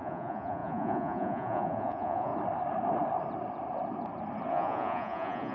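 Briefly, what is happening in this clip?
MiG-29 fighter's twin Klimov RD-33 turbofan engines running as the jet flies overhead.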